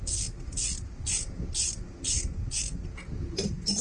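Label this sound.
ratchet wrench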